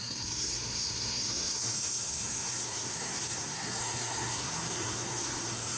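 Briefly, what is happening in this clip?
Steady drone of a ferry's engines and shipboard machinery.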